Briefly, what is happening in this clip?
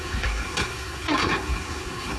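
Chicken cooking in a covered pan on a gas burner: a steady bubbling, sizzling hiss.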